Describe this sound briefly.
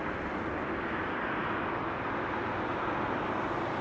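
Jet engine noise from an ANA Airbus A380's Rolls-Royce Trent 900 engines.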